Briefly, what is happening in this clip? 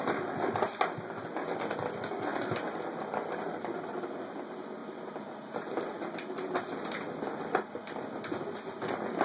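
Plastic ball rolling and rattling around the circular plastic track of a Turbo Scratcher cat toy as a cat bats it, with many small clicks.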